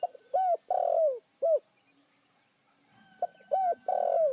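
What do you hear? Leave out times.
Spotted dove cooing.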